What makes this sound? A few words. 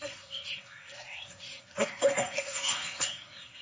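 pot lid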